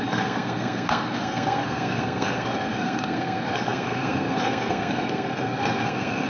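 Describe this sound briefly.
Hitec HS-5245MG servos driving a morphing wing trailing edge, a steady high buzz with a faint mechanical grind.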